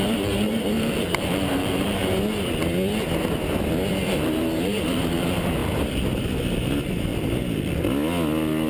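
KTM 250 SX-F four-stroke single-cylinder motocross engine at race throttle, revving up and down as the rider works the throttle and gears, with quick rapid rises and falls about halfway through and near the end.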